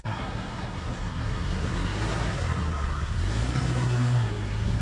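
A Jeep's engine running, a steady low drone under a broad wash of noise, starting abruptly a moment in and growing slightly louder toward the end.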